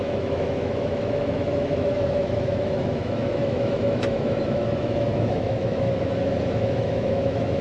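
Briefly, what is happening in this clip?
John Deere 9500 combine running steadily while cutting soybeans, heard from inside the cab.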